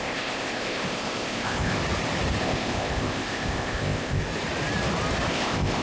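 Small sea waves breaking and washing up the sand at the shoreline, swelling louder near the end as a wave rushes in, then easing.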